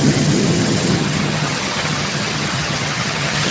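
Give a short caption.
Steady hiss of air blowing out of a ceiling HVAC supply register.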